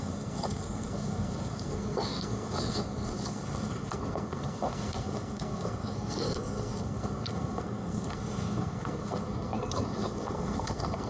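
Metal tongs clicking against a charcoal grill grate as pieces of grilling beef tongue are turned, scattered sharp clicks over a low, steady background.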